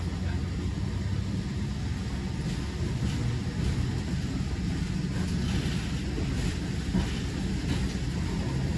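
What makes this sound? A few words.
tram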